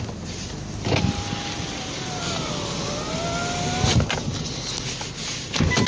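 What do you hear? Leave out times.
A car door being worked.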